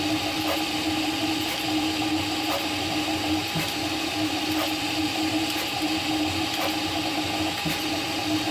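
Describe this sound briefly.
Prusa MK4 3D printer running a print at 90 mm/s: a steady hum and whir from its motors and fans.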